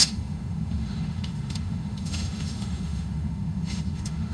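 Trading card packs being handled and opened: one sharp click just after the start, then a few faint clicks and rustles, over a steady low hum.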